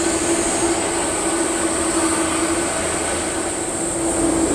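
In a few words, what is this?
jet engine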